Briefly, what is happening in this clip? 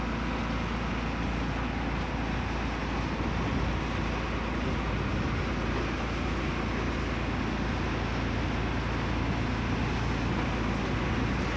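New Holland 8060 combine harvester's diesel engine running steadily, growing gradually louder as the machine comes closer.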